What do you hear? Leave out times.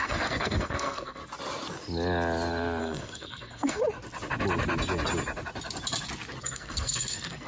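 Large black dog panting close by, with scattered short knocks and rustles.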